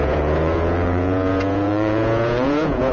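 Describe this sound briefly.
Rotax Junior Max kart's 125cc two-stroke engine heard close up onboard, revving up in long climbs and dropping off sharply, several times over, as it accelerates along the straights and lifts for the corners.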